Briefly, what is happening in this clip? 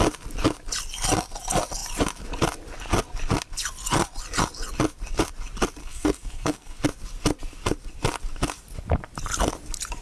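Thin ice sheets bitten and chewed close to a clip-on microphone: a dense, unbroken run of sharp crunches and cracks.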